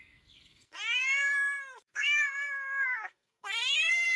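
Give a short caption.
A string of separate animal calls.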